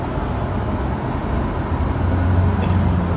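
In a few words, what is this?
rumble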